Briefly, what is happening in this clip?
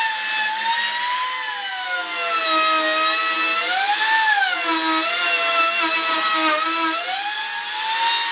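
Compact trim router running while routing plywood: a high whine whose pitch dips and recovers again and again as the bit takes load in the cut.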